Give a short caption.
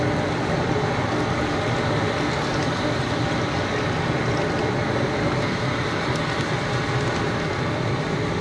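Four propane jet burners of a 160,000 BTU, 150-quart Loco Cookers crawfish boiler running at full flame under the pot, a steady low rumble that does not let up, heating the seasoned water toward a boil.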